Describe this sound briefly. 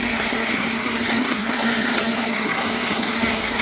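Belarus tractor's diesel engine running steadily.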